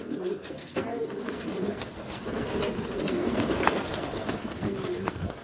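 A flock of domestic pigeons cooing, many low wavering calls overlapping, with scattered light clicks among them.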